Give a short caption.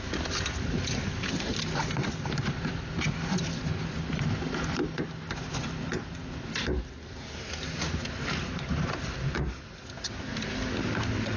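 Hand tools and car interior trim being handled: scattered clicks, knocks and clinks at an irregular pace, over a steady low hum.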